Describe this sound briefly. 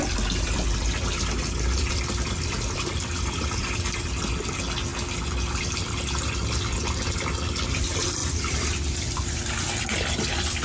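Water pouring steadily from a garden hose into a shallow inflatable paddling pool, splashing onto the water and a child's hands.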